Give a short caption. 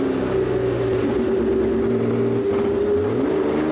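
Porsche 910 race car's engine heard from its open cockpit, running at steady revs.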